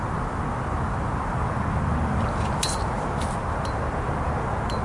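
Steady outdoor background noise, mostly a low rumble with a light hiss, with a few small clicks from the phone being handled as it is swung around.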